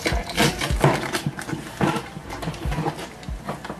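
Cardboard shipping box being opened by hand: scraping and rustling of cardboard and packing tape, with several sharp knocks, the loudest about a second in.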